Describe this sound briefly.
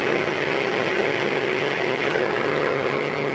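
Metal lathe running with a steady whine while a turning tool cuts down the outside diameter of a metal bush held in a four-jaw chuck.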